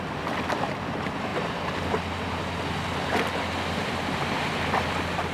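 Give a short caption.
Inland cargo ship passing, its 800 hp Caterpillar diesel giving a steady low drone under the rush of churning water from the bow wave.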